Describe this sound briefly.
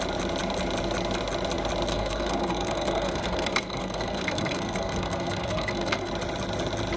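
Drill press running steadily as its bit cuts through a small steel plate.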